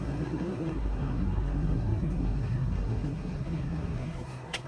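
Low car-engine rumble that grows louder about a second in, holds, then fades toward the end, with one sharp click near the end.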